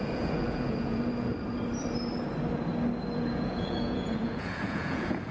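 London Underground train running along the platform: a loud, steady rumble of wheels on rail with held whining tones over it. A brief burst of hiss comes near the end.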